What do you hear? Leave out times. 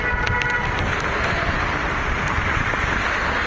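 Steady rain and wet-road traffic noise: a continuous hiss with scattered sharp taps.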